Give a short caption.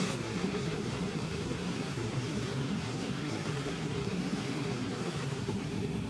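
Mountain torrent in flood, its muddy water carrying stones and debris down the channel: a loud, steady rush with a deep rumble beneath.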